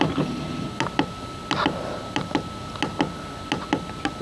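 Plastic arrow button on a printer's control panel pressed repeatedly to scroll a menu, each press a sharp double click as it goes down and springs back, about seven presses in a steady rhythm.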